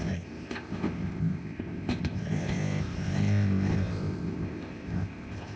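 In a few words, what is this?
tractor engine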